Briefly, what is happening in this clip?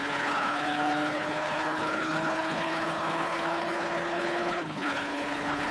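BMW E36 M3 race car's straight-six engine heard from inside the cabin, pulling hard with its pitch climbing through the revs.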